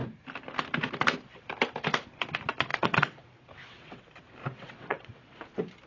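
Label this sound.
guitar case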